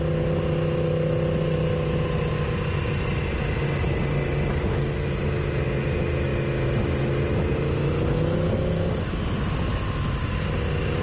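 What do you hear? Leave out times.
A motorcycle engine running steadily under way over a continuous rushing noise.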